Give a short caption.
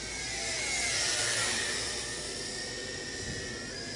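Tarantula X6 hexacopter's motors and propellers whining as the drone flies about. The pitch slides down and back up as it swings past.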